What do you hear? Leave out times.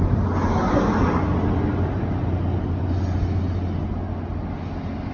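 Class 769 bi-mode train pulling away on its diesel engines, a steady low drone that fades as it leaves.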